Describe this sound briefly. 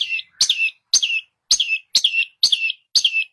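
Long-tailed shrike (pentet) singing loud, sharp, repeated notes.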